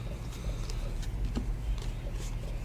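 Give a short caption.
Trading cards being flipped through and sorted by hand: a quick run of small irregular clicks and soft slides as card edges tap and rub against each other, over a steady low hum.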